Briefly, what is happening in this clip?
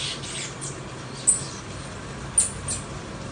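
Bananaquits giving short, very high, squeaky chirps, scattered and irregular.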